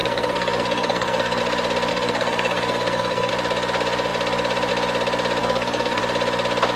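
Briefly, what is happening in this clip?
Film projector running: a steady whir with a fast, even clatter from its film-advance mechanism.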